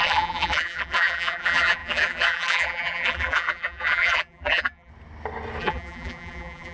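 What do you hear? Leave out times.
Tree branches and twigs rustling and snapping as a climber pushes through a tree's branches, in two busy spells of crackling.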